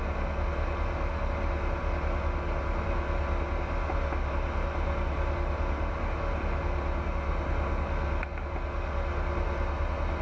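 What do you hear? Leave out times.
Pipistrel Virus light aircraft in flight, its engine and propeller droning steadily.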